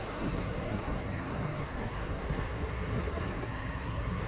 Près du terrain de football de Chindrieux, Robi le robot tondeur parcours la pelouse en obliques perpétuelles. Circulation sur la RD 991.